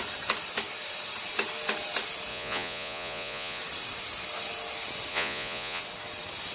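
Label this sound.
carburetor parts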